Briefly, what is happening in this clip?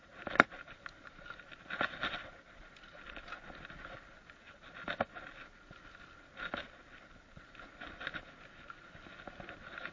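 Mountain bike rolling down a dirt trail.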